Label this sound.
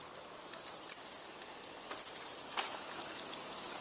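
brakes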